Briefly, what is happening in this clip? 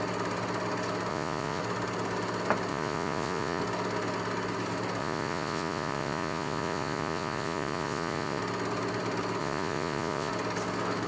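Film projector running steadily, its motor hum and film transport going without change.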